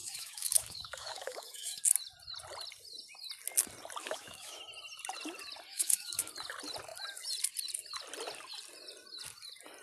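Water splashing and trickling irregularly around a person wading about waist-deep. A bird gives a short trill about four and a half seconds in and again near the end.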